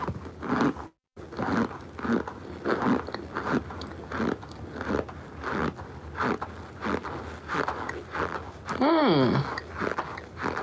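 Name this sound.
chewing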